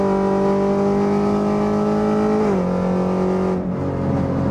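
Camaro engine and aftermarket AWE Track Edition exhaust pulling hard, heard from inside the cabin. The exhaust note climbs slowly, dips slightly about two and a half seconds in, and then softens and turns rougher about a second later, as when the throttle is lifted.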